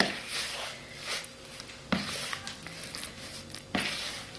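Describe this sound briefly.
Wet, sticky bread dough being mixed and worked by hand in a bowl: irregular squelches and soft smacks, with scattered short knocks against the bowl.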